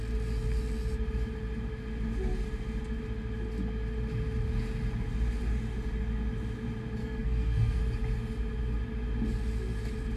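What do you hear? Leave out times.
Sportfishing boat's inboard engines running with a steady low drone and hum while the boat moves through big seas.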